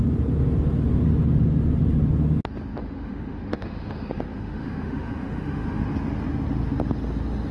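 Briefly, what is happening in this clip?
Steady low drone of a vehicle's engine and tyres heard from inside while it cruises on an expressway.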